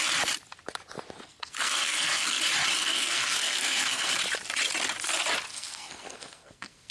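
Old Leningrad-type hand ice auger boring into ice: a loud scraping hiss with crunching and clicking of ice chips. It breaks off briefly about half a second in, resumes, and fades out toward the end.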